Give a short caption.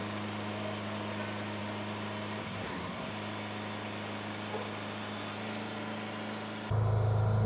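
Engine of a Wood-Mizer portable bandsaw sawmill running at a steady pitch.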